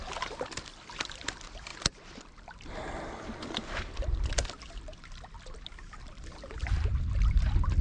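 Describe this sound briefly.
Wind buffeting the microphone in low rumbling gusts, with small waves lapping and splashing among shoreline rocks. A few sharp ticks come through between the gusts.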